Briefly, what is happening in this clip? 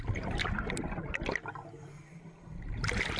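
Scuba divers breathing through their regulators underwater.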